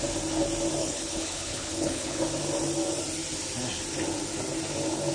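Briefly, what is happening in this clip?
Single-disc rotary floor polishing machine running steadily with a white pad on densified polished concrete: an even motor hum with a hiss over it. The pad is buffing off the dust that the densifier raises, before the protector is applied.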